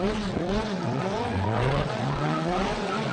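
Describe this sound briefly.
Car engine revving hard, rising and falling in pitch over and over, with tyres skidding and squealing: a car being drifted.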